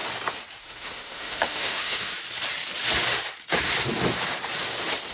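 A plastic bag rustling and crinkling as it is handled, with a few light clicks.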